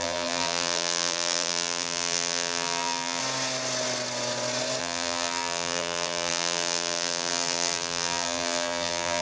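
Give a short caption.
Two-stroke gas cut-off saw with a masonry blade cutting into a brick wall.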